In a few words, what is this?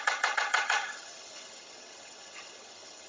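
makeup brush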